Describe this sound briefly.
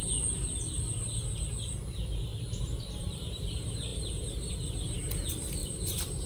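Outdoor rural ambience: many small bird chirps, a steady high-pitched buzz that breaks off a few times, and a low rumble underneath.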